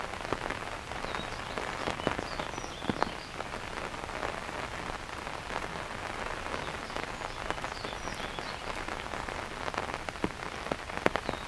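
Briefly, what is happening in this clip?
Steady rain falling in a forest.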